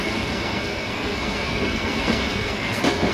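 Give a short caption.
Ride noise of a passenger train heard from on board: the coach wheels rumble steadily on the track and clack over rail joints, with a faint steady high wheel squeal.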